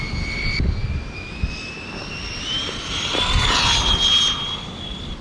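Brushless electric motor of a WLtoys 104001 RC buggy whining at high speed, the whine climbing in pitch as the car accelerates, loudest about four seconds in, then fading.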